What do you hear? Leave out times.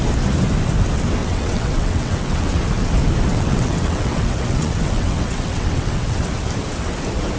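Heavy rain pouring steadily, with thunder rolling several times.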